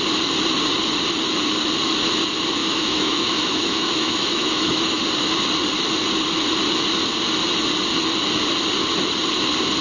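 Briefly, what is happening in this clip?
Cafemasy hot-air coffee roaster running: its fan blows a steady rush of hot air that churns the beans in the glass chamber during the early drying stage of the roast.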